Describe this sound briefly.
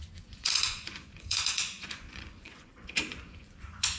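Piston ring compressor being ratcheted tight around a piston's new rings, squeezing them so the piston can slide into the cylinder bore.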